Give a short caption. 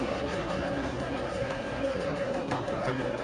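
Metre-gauge electric mountain railcar running, heard from the driver's cab: a steady high whine from the drive over the low rumble of the wheels on the track.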